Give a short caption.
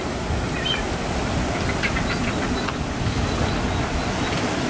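Wind rumbling on the microphone.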